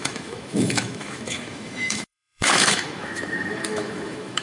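Crinkling and rustling of a foil tea bag and its cardboard box being handled and opened, with scattered sharp clicks. The sound cuts out completely for a moment just after two seconds in, then comes back with a sudden loud crackle of the packaging.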